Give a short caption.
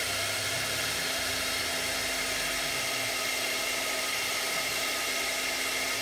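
CNC router spindle milling an aluminium plate: a loud, steady machine whine with a constant low hum and a continuous cutting noise, unchanging throughout.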